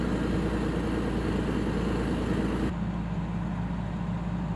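Engine idling steadily with a low hum. About three seconds in the sound changes abruptly and the higher hiss drops away, leaving the low engine hum.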